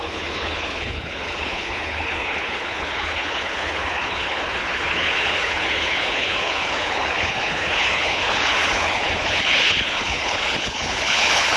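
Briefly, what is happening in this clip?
Airbus A319-111's twin CFM56 turbofan engines running as the airliner taxis past, growing steadily louder as it approaches.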